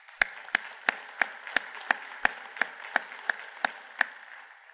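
Audience applauding, with one person's claps standing out loud and sharp at a steady beat of about three a second, then the applause dies away near the end.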